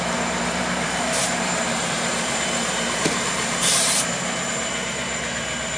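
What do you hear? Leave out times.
A GO Transit bilevel commuter train and its MP40PH-3C diesel locomotive passing at close range.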